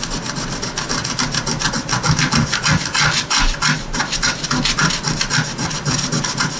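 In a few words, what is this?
scratch stylus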